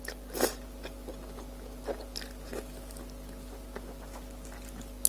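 A person slurping a forkful of instant noodles at the start, then chewing quietly with a few faint mouth clicks.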